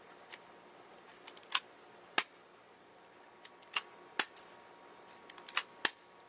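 P.901 6 mm airsoft pistol being test fired: a series of short, sharp snaps, about seven of them, coming irregularly a second or two apart.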